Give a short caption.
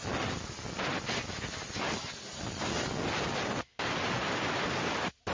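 Compressed-air blow gun blasting into a Ford Ranger's cabin air filter housing to blow dust out of the ventilation ducts: long bursts of loud hissing air that cut off abruptly several times and start again.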